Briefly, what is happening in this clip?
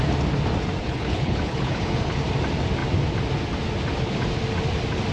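Inside a Freightliner semi truck's cab while driving in rain: steady engine drone under a constant hiss of tyre, road and rain noise.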